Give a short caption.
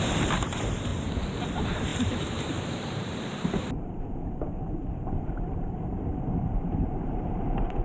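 Whitewater rapids rushing loudly around a kayak, heard from on board in a steep, rocky creek.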